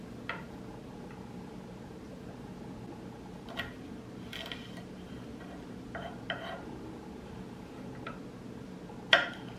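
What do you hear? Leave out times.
Kitchen knife cutting green beans on a wooden cutting board: scattered taps.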